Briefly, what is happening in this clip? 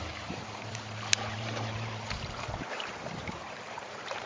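Small wood fire crackling in a mesh fire stand while it is poked with a stick.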